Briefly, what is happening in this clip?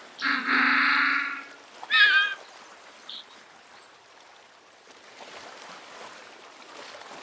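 African (jackass) penguin giving its donkey-like braying call: a quick series of short notes.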